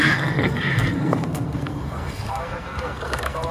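A toddler's high-pitched voice, vocalizing without clear words, most of it in the second half, over a steady low rumble.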